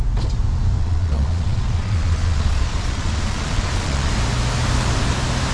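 Car driving along a road: steady low engine and road rumble with a constant low hum, and road and wind noise growing louder from about two seconds in.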